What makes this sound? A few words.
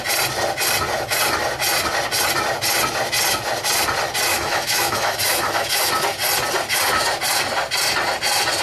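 pole lathe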